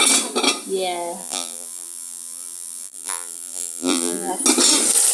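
Aluminium pot lid clanking down onto a pot of sizzling beef, which muffles the sizzle to a low hush. About four seconds in there are more metal clanks as the lid comes off, and the sizzling comes back loud: the cooking water has boiled away and the meat is frying.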